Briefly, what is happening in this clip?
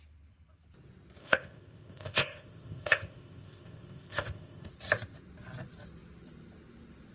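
Knife chopping on a cutting board.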